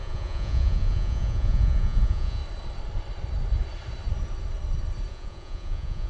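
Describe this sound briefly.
Boeing 747 freighter's four turbofan jet engines running at low thrust as it taxis: a heavy, fluctuating low rumble with a faint steady high whine over it.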